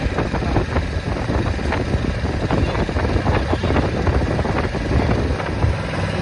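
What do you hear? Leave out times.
Wind buffeting the microphone: a steady low rumble broken by many short gusty knocks.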